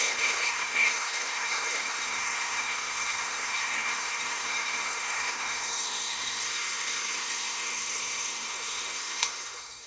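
Dremel rotary tool running at high speed with a steady high whine, its bit drilling a small hole through a rivet on a resin statue's armor. Near the end there is a click and the whine dies away.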